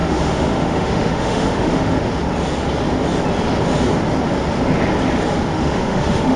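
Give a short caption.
SMRT C151 metro train running at speed on elevated track, heard from inside the carriage: a steady rumble of wheels on rail.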